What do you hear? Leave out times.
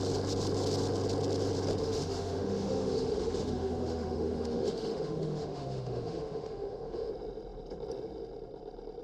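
Motorcycle engine running at a steady pace under steady wind and road noise.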